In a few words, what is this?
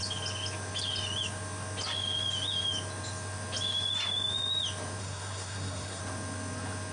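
kite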